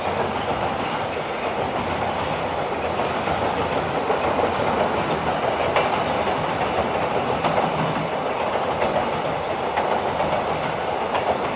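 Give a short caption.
Freight container wagons running over a railway bridge, a loud steady rumble with clickety-clack of wheels on rail joints.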